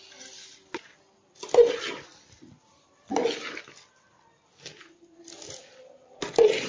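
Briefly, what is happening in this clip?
Metal spoon stirring puffed sorghum through jaggery syrup in a metal bowl, the dry popped grains rustling and the spoon knocking the bowl.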